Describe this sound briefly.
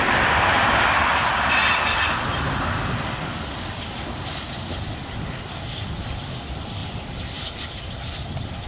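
Steam train of passenger coaches behind a Württemberg T3 locomotive running past on a curve.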